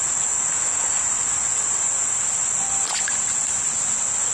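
Cicadas singing, a steady high-pitched buzz with no break. One brief click about three seconds in.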